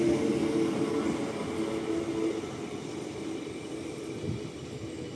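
SNCB AM08 (Siemens Desiro ML) electric multiple unit running away along the track. Its traction equipment gives two steady whining tones that fade out after about two and a half seconds. Wheel and rail noise dies away as the train recedes.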